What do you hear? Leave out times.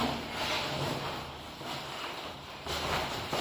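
Cardboard packaging being ripped off a flush door.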